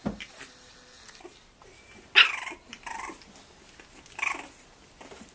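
Bulldog puppies play-fighting, giving short high-pitched yelps and squeals with little growls; the loudest yelp comes about two seconds in, and another about four seconds in. A low bump just after the start.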